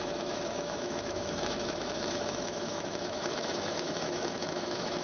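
Stick-welding arc crackling and sizzling steadily as a 3/32-inch E7018 electrode burns on a mini inverter welder set to 110 A, reverse polarity; the arc holds smooth and steady.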